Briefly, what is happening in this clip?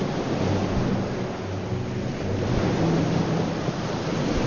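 Small waves breaking and washing up a sandy shore.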